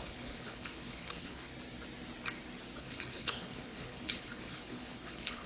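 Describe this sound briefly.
A person chewing a mouthful of lettuce taco: about a dozen short, scattered crunches of the lettuce leaves between bites.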